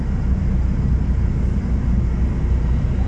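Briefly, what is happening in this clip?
Cabin noise inside a LiAZ-6213.22 articulated city bus under way: steady low engine and road rumble.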